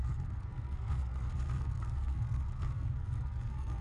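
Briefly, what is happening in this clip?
Steady wind rush buffeting the microphone, with tyre and road noise, from a road bike ridden at speed.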